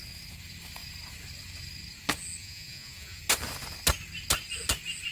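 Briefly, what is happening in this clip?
Chopping with a heavy blade.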